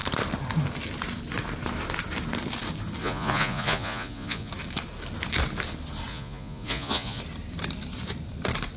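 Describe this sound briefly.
Paper envelope crinkling and tearing in irregular rips and crackles as an African grey parrot bites and shreds it with its beak.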